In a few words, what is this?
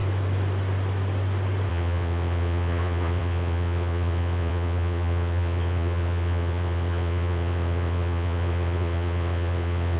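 drilling rig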